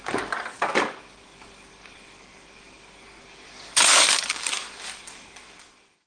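Rustling handling noises, then a loud crinkling of a plastic freezer bag of frozen mushrooms as it is grabbed, about four seconds in, dying away over the next two seconds.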